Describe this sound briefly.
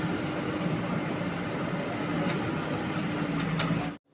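JCB 3DX backhoe loader's diesel engine running steadily under load as the backhoe digs, with a constant low hum.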